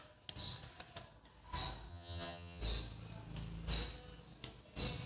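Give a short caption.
A husky puppy playing on a hard floor.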